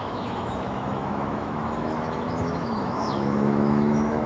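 A distant vehicle engine humming, its pitch dipping about three seconds in and then rising again, over a steady outdoor background hiss with a few faint bird chirps.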